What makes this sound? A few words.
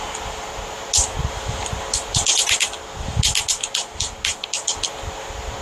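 fingernails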